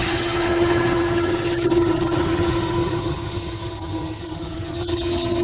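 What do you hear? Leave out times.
Tron 5.5 electric RC helicopter flying, a steady whine from its rotors and motor with sweeping rises and falls in tone as it moves around the sky.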